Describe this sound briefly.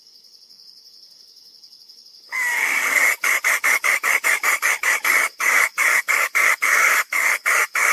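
Jungle fowl hen calling.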